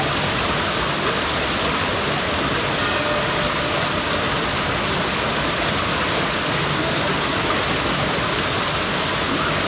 essen, kettwiger street, fountain - essen, dom, fountain
Am Essener Dom. Der Klang des Brunnens zum zweiten Mal aufgenommen an einem warmen Frühsommertag.
An second recording of the fountain near the dom.
Projekt - Stadtklang//: Hörorte - topographic field recordings and social ambiences
Essen, Germany, 11 April 2014, 14:30